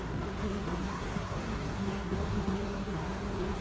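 Honeybees buzzing faintly and steadily around a hive entrance where a newly arrived swarm has settled, bees clustered at the entrance and flying about it.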